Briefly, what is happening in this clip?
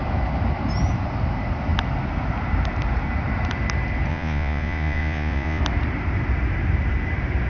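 Steady low outdoor rumble.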